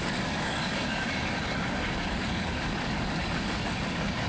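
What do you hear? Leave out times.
Coal cars of a BNSF freight train rolling past at steady speed: continuous loud wheel-on-rail noise, with a few thin, faint high squealing tones over it.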